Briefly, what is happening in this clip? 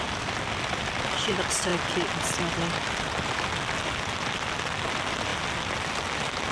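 Steady rain falling on a tarp shelter overhead, an even patter throughout.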